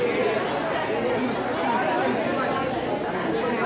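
Crowd of students chattering: many young voices talking over one another, with no single voice standing out.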